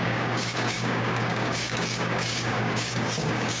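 Aerosol can of high-build grey primer spraying in short hissing bursts, about six in four seconds, over a steady low hum.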